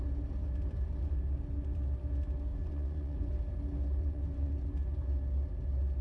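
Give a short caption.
Electric locomotive running under way.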